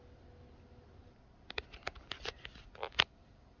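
Light handling noises: a quick run of about ten short clicks and rustles over a second and a half, as the sewn fabric-and-vinyl bag panel is handled, after a near-silent start.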